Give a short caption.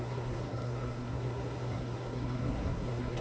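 Steady machinery hum with a few high steady tones over it, broken by a handful of sharp clicks or taps.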